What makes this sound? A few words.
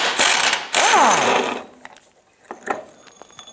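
impact wrench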